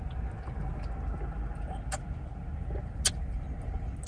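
Steady low hum of a car's cabin, with two short sharp clicks, the louder one about three seconds in.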